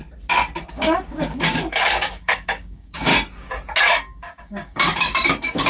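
Plates clattering and clinking as they are stacked one after another into a dishwasher's lower rack, a quick irregular run of knocks with a short lull partway through.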